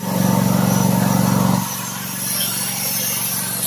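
A motor running steadily with a low, even pulse. It is loud for about the first two seconds, then noticeably quieter.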